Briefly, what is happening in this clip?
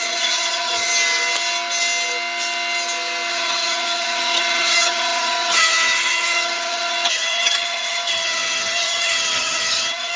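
Thickness planer running with a steady whine while its cutter head shaves rough boards fed through one after another, a rasping cutting noise over the motor.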